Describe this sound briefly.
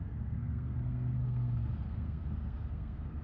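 Low, steady rumble of distant road traffic.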